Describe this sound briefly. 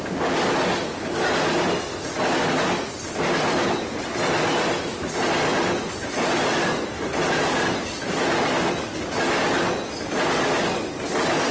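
Freight train of open-top hopper cars rolling past.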